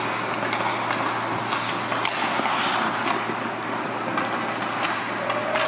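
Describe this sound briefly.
Ice hockey play on a rink: skate blades scraping across the ice, with sharp clacks of sticks and puck scattered through it, over a steady low hum.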